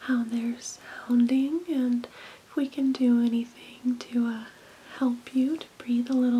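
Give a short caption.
Only speech: a woman talking softly and continuously.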